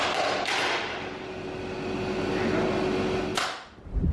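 Sharp knocks of a chocolate praline mould being tapped on a stone counter: three in quick succession, then one more about three seconds later, over a steady machine hum. Near the end the sound changes to a low wind rumble on the microphone.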